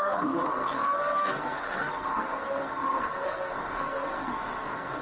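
Electric mixer-grinder running steadily, blending tomatoes and onions with a little water into a thick paste.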